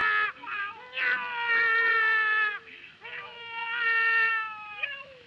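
A man imitating a cat, giving a run of long, drawn-out meowing yowls one after another, each held at a steady pitch and dropping off at its end.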